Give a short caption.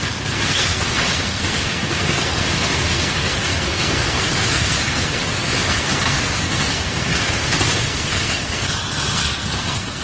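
Freight train cars (tank cars, autoracks, covered hoppers) rolling past close by.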